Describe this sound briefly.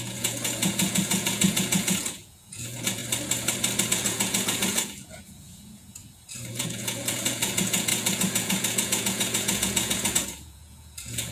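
1957 Atlas straight-stitch sewing machine stitching through linen, its motor running with a fast, even needle rhythm.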